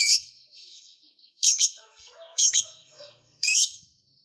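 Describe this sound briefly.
Lovebird calling.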